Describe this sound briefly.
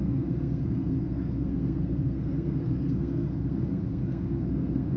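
Steady low rumble inside the cabin of a Boeing 737-800 in flight, from its CFM56-7B jet engines and the air rushing past the fuselage, heard from a window seat by the wing.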